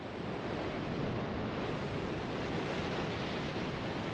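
Heavy surf breaking against a rocky cliff shoreline: a steady rush of crashing waves in a rough sea.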